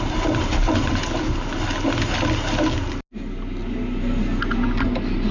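Plastic wire spools turning and rattling on a rod as 18-gauge wire is pulled off them, with a few light clicks near the end.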